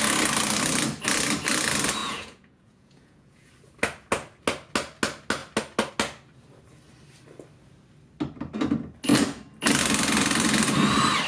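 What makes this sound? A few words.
impact wrench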